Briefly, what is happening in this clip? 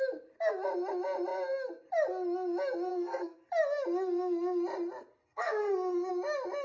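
Great Pyrenees dog howling on request, his 'singing': a long run of about eighteen howls with a wavering pitch.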